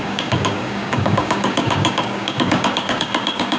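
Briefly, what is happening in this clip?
Wooden mallet striking a steel chisel in quick runs of sharp taps, chipping away the rough edge of a log-slice table top.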